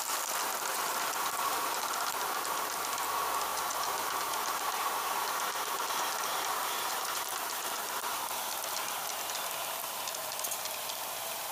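Wheels of a G-scale model coal train's loaded hopper cars rolling along garden track, faintly, with many small quick clicks over the rail joints. It fades gradually as the last cars and caboose move away near the end.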